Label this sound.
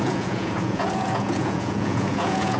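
packaging machine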